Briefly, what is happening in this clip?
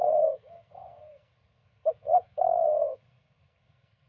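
Spotted doves cooing.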